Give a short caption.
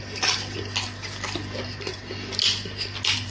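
Close-miked chewing of fufu and stew: soft, wet mouth clicks and smacks, with a few sharper clicks.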